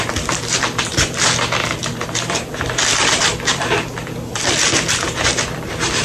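A crispy fried chicken sandwich being cut with a knife and pulled apart by hand: faint, irregular crackling and crunching of the breading and bun, with two thicker bursts of crackle about two and a half and four and a half seconds in.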